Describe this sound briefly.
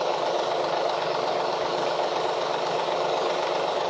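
Tractor engine idling steadily, an even hum that does not change.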